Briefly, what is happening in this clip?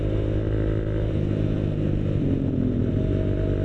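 The rider's own motorcycle engine and exhaust under way, heard close up from the saddle. It revs up and eases off again and again.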